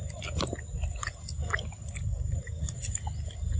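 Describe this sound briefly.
Close-up mouth sounds of macaques feeding, with a baby macaque sucking juice through a straw: scattered small wet clicks and smacks over a steady low rumble.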